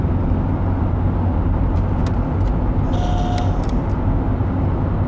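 Steady road and engine drone heard from inside a moving car's cabin, even in level throughout, with a few faint ticks near the middle.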